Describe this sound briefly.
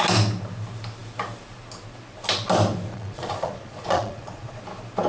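Steel parts of a Gerät 03 rifle's bolt and receiver being handled and worked by hand: a series of sharp metal clacks, some in quick pairs, with brief sliding between them.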